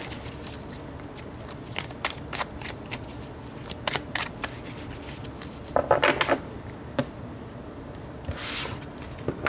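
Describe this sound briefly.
A tarot deck being shuffled by hand: a long run of quick card flicks and snaps.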